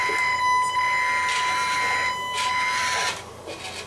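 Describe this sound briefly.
Brushed electric motor and gear drive of a 1/16 Reely Mini Freemen RC crawler driving slowly: a steady high whine with a hiss of gear noise.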